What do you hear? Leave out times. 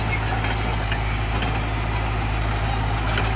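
JCB JS81 tracked excavator's diesel engine idling steadily, a constant low drone with no change in speed.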